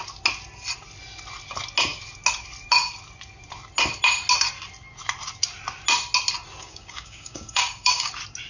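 Metal spoon stirring a marinade in a ceramic bowl, clinking and scraping irregularly against the bowl's sides.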